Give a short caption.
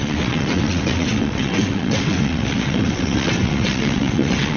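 Long freight train of covered grain wagons rolling past with steady wheel and rail noise and clickety-clack over the joints. The leading EMD GT-22CW locomotive's horn sounds two chords.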